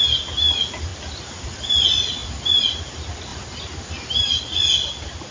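A bird in the treetops calling: short, high two-note calls repeated about every two seconds, faint over a low rumble of distant traffic.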